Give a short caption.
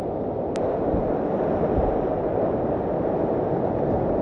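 Steady rushing of whitewater rapids heard up close from a kayak running the rapid.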